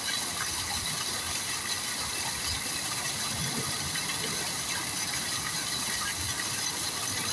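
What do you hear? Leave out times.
Steady, dense crackling patter of water at the surface of a crowded koi pond, small drops and splashes running on without a break.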